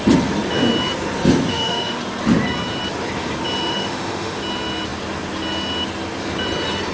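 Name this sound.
dump truck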